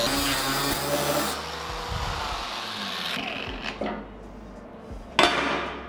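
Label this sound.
angle grinder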